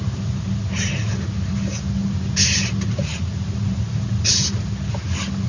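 Marker pen tip scratching across paper in about six short strokes as diagonal lines are drawn, over a faint steady low hum.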